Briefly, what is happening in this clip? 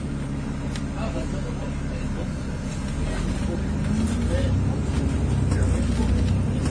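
Alexander Dennis Enviro400 MMC double-decker bus on the move, its diesel engine and drivetrain heard from inside the passenger cabin.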